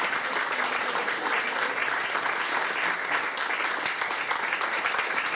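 Audience applauding: steady, dense clapping from a room full of people.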